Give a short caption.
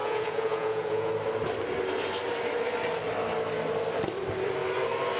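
V8 Supercars' 5-litre V8 engines racing past at high revs, several cars' engine notes overlapping, their pitch rising and dipping as they drive through the corner.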